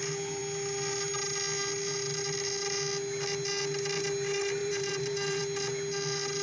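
CNC router spindle running with a steady whine while its bit carves a relief into a wooden panel, the cutting noise rising and falling in short irregular bursts as the bit bites into the wood.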